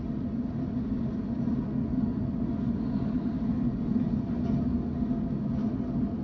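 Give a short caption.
Train rumbling steadily on the tracks.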